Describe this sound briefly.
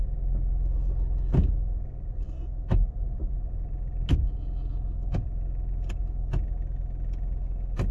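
Kia Morning's gasoline engine idling, heard from inside the cabin.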